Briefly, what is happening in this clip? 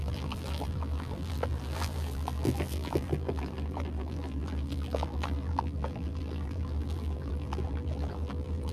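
Boat motor running steadily at low speed, a constant low hum, while the trotline runs over the side roller with scattered light clicks and drips.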